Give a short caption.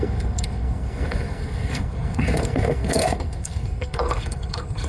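Scattered clicks, small knocks and rustles of hand work on wiring and connectors.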